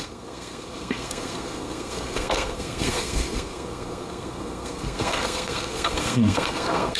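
Soft rustling of a cotton T-shirt and its packaging as it is taken out of the box and unfolded, with one sharp tap about two and a half seconds in.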